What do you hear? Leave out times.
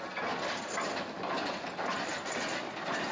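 1918 Case 20-40 tractor's two-cylinder engine running with a steady, rapid mechanical clatter while the tractor is driven off.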